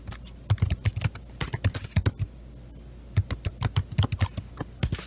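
Typing on a computer keyboard: quick runs of keystrokes, with a pause of about a second midway.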